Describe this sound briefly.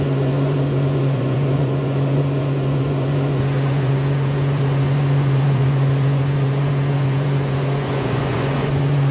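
Short C-23B Sherpa's twin turboprop engines and propellers running steadily in flight, heard from inside the cabin: a loud, even low hum with a faint high whine above it. The tone shifts slightly a few times.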